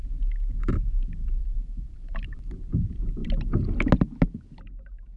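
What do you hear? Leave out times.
Water splashing and scattered knocks and clicks at the side of a fishing kayak as a large jack crevalle is released, over a steady low rumble.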